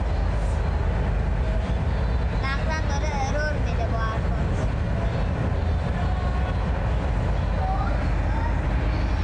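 A steady low rumble, with faint voices talking briefly in the middle and again near the end.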